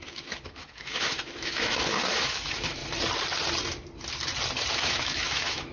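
Aluminium foil crinkling in several bursts as a foil baking parcel is pulled open and folded back, the strongest about one and a half seconds in.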